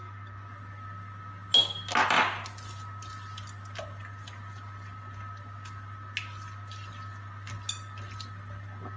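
Sharp clinks against a glass mixing bowl about two seconds in, twice in quick succession, then faint scattered ticks as butter, sugar and salt are mixed by hand in the bowl. A steady low hum runs underneath.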